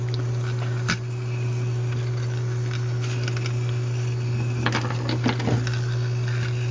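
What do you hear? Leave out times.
Small DC gear motors of a D2-5 line-following robot car kit running with a faint steady whine, broken by scattered clicks and knocks as the little car rolls and bumps across its paper track. The car runs but does not follow the line as it should; the builder suspects the adjustment potentiometers.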